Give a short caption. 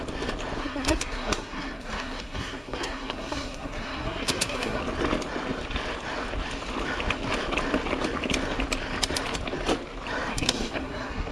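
Mountain bike ridden fast along a rough dirt trail: steady tyre and air rush, with frequent clicks and knocks of the chain and frame rattling over bumps.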